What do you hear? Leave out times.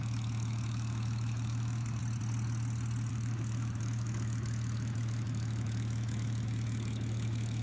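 Rolls-Royce Merlin III V12 of a Hawker Hurricane Mk.I running at low taxiing power, a steady rumble from the engine and propeller.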